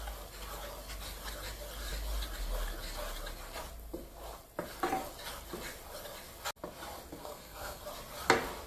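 Wooden spatula stirring and scraping flour through foaming butter in a frying pan, with a soft sizzle: a light roux being toasted over low heat. A few sharper knocks come in, the loudest near the end.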